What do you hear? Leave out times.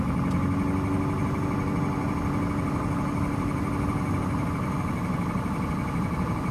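Single-engine airplane's engine and propeller running steadily during the landing rollout, heard from inside the cockpit, with wind and rolling noise.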